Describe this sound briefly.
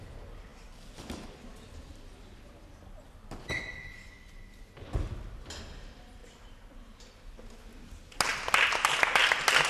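A gymnast's dismount from the still rings lands on the mats with a single dull thud.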